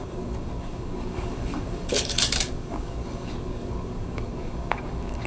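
Hands handling fabric and pins: a short rustle about halfway through and a faint click near the end, over a steady hum.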